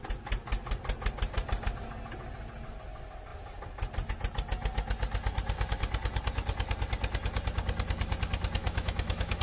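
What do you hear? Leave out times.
Tractor engine running at a steady idle with a fast, even beat of low knocks.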